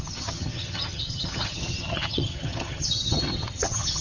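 Footsteps on a dirt trail through the woods, with birds calling in the trees; the high calls grow louder near the end.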